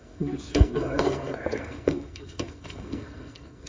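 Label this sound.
spatula and pot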